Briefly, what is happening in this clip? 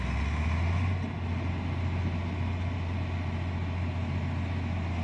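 Heavy diesel engine running.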